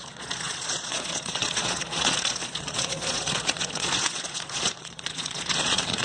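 Plastic wrapping crinkling and rustling as it is handled, in dense irregular crackles, louder at the start and again near the end.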